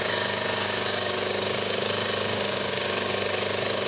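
Champion 2000-watt inverter generator's small single-cylinder four-stroke engine running steadily with its side cover off, no stumbling or cutting out. It is running again after its carburettor float bowl was cleaned out, cured of the cutting out that had ended in a no-start.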